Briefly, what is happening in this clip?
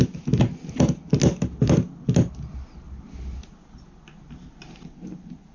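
Hard plastic drill-guide base and steel guide rods knocking and clacking together as they are handled and fitted.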